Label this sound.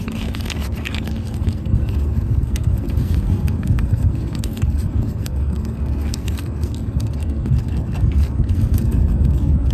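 paper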